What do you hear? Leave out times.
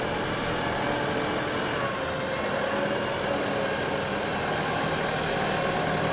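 RK 74 tractor's diesel engine running steadily as the tractor drives across pavement.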